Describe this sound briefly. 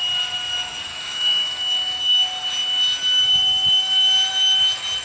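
Electric ducted fan of a radio-controlled F-4 Phantom model jet, a steady high whine holding one pitch as the model flies overhead.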